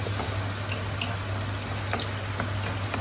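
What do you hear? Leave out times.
Wooden spatula stirring and scraping a nonstick frying pan of sautéing canned mackerel, tomato, onion and chayote, over a steady sizzle. The spatula gives sharp taps against the pan here and there.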